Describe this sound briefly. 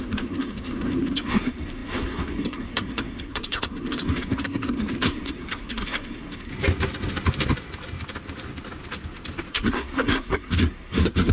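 Scattered clicks, taps and light scraping of hands handling plastic parts while a 775 DC motor is fitted into a 3D-printed router carriage and its screws are tightened with a small screwdriver.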